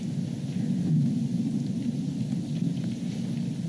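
Steady low room noise of a large meeting hall: a dull rumbling hiss with faint rustling, and no voices.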